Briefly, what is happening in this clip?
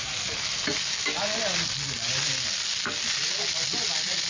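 Chopped greens sizzling as they stir-fry in a pan, stirred with a metal ladle that scrapes and taps against the pan many times.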